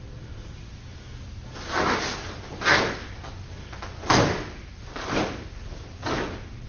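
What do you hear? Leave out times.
Taekwondo uniform snapping and swishing with each fast strike and block of a pattern.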